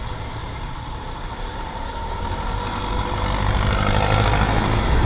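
Yamaha NMAX 155 scooter engine pulling as the scooter speeds up through traffic. Wind rumbles on the helmet-mounted microphone, and the sound grows a little louder toward the end.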